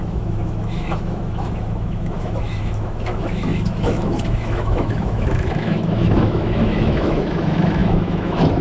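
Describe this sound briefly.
A small boat's engine running with a steady low hum.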